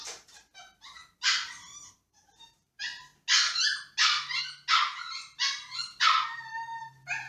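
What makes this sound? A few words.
dog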